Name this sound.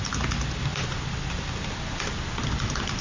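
keyboard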